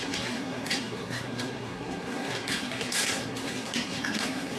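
Paper cupcake liners crinkling and rustling in short bursts as they are peeled apart from a stack by hand.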